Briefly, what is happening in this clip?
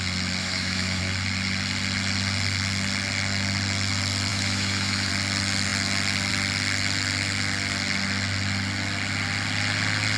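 Cessna 402B's twin turbocharged six-cylinder piston engines and propellers running loudly at close range.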